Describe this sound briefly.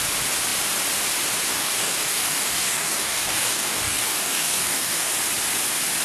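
Water pouring over a weir and churning into foam below: a steady, unbroken rush.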